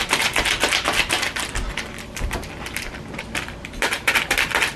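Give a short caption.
Small plastic seasoning sachets from an instant-noodle cup rattling and crinkling in the hands as they are shaken.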